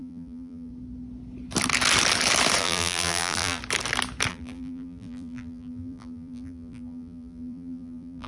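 Plastic bag of crêpes crinkling loudly for about two seconds as it is handled and turned over, followed by a few faint crackles as the plastic settles.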